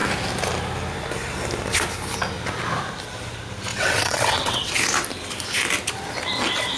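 Glossy pages of a thick photobook being turned and handled, with short rustles and flaps of paper. Under it, a low engine hum from a passing vehicle stops about four seconds in, and an animal cries out in the background around the same time.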